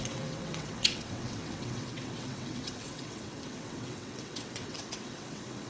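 Foil wrapper of a stock cube crinkling and crackling as it is opened and crumbled over a pot of boiling water, in scattered sharp clicks, the loudest about half a second in, over a faint steady bubbling.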